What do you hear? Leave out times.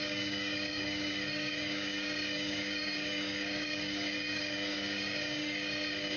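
Front-loading washer-dryer running in its drying cycle: a steady whir of the motor and drying fan with a high whine that wavers slightly, and no knocks.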